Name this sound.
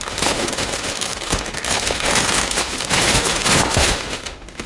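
plastic bag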